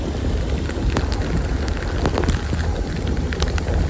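Light rain and wind outdoors: a steady rush with a low rumble of wind on the microphone and scattered sharp ticks of drops. A pair of louder clicks comes close together about two seconds in.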